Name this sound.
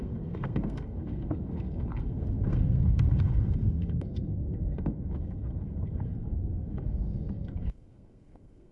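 jet ski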